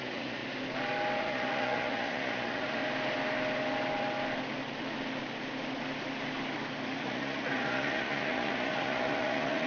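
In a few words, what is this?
train whistle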